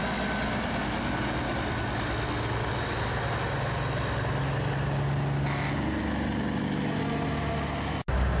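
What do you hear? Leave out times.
Diesel semi-truck tractors running as they pass one after another, with engine drone and road noise throughout.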